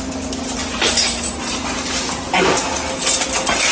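A small dog whining, with one short louder cry about two and a half seconds in.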